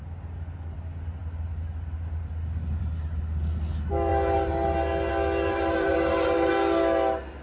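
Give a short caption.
Diesel freight locomotive rumbling louder as it approaches.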